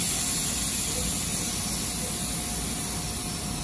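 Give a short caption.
Electric commuter train standing at a station platform, a Keisei 3500-series, with its onboard equipment giving a steady hum and a faint steady tone.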